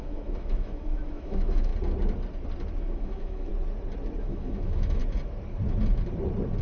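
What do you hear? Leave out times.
Expo Line SkyTrain car running along the guideway: a continuous low rumble of the train in motion that swells and eases, with brief clatters along the way.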